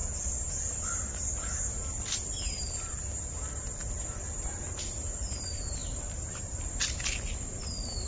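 Steady high-pitched insect drone, with a bird giving three short falling whistles about three seconds apart.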